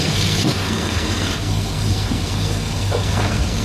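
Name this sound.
running water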